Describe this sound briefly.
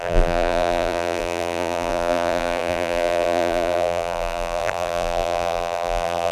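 Muffled water sound heard through an underwater camera housing.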